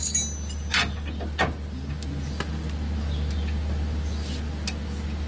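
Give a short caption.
Metal tools and steel parts clinking against each other.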